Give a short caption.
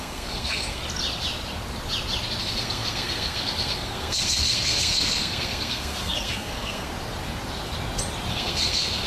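Outdoor summer ambience: small birds chirping and calling.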